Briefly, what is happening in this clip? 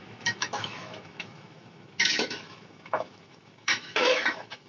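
A metal spoon scraping and clanking against a steel pot as thick mutton korma masala is stirred while it fries.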